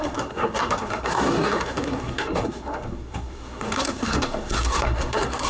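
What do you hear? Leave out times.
Plastic packaging crinkling and clicking as a Funko Pop figure set is handled and worked out of its box's plastic insert, in scattered, irregular rustles and clicks.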